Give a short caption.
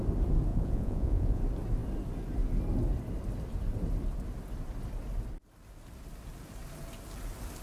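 Heavy rain with thunder rumbling again and again.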